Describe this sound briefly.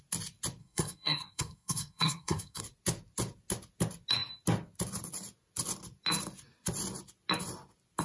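Stone pestle pounding fish-shaped crackers in a stone mortar, crushing them to crumbs.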